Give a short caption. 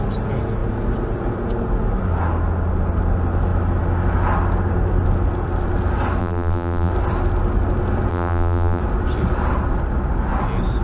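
Steady road and engine rumble of a car driving along a city street, heard from inside the cabin.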